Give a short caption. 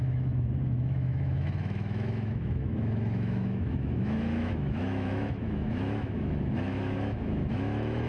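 Factory Stock dirt-track race car's engine, loud from inside the cockpit.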